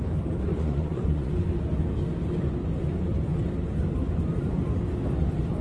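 Steady low rumble and hum of an airport moving walkway running.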